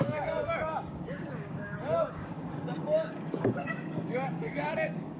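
Several people shouting and calling out in short, high-pitched calls, with one sharp knock about three and a half seconds in.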